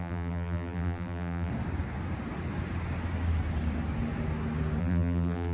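Road traffic rumble, with a heavy vehicle's engine hum growing louder in the second half and dropping away near the end.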